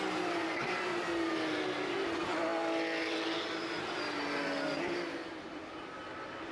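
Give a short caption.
Several Porsche 911 GT3 Cup (992) race cars, each with a 4.0-litre flat-six, passing one after another at full throttle. Their engine notes repeatedly rise and drop as they shift up through the gears.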